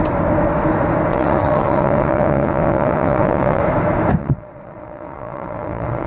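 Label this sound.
car engine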